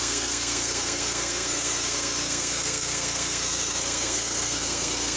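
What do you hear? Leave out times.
Homemade band sawmill running steadily, its band blade sawing through a squared log, with a steady low drive hum under the cutting noise.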